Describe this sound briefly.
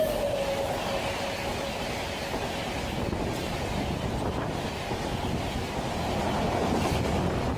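An express train hauled by an electric locomotive passes at speed.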